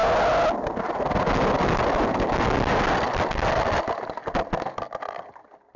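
Car tyres squealing in a skid for about the first second, then the car running off the road through trees and brush: a loud rough rumble full of cracks and knocks that dies away and cuts off shortly before the end.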